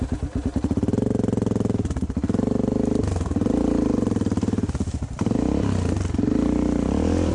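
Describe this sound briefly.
Enduro motorcycle engine revved hard in repeated surges under load.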